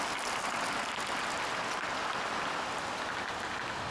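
Steady outdoor background hiss with a few faint clicks.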